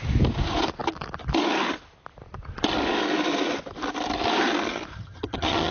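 Snow shovel scraping across asphalt in several long strokes, pushing off compacted snow and ice that the de-icer has softened.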